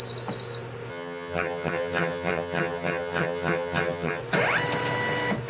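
GC-FLEX thermal label printer beeping three times, then its feed motor advancing the label stock in short jerks about three times a second, with a longer rising whir of continuous feeding a little before the end. This is the printer auto-calibrating, feeding labels to detect the notch, gap or black mark between them.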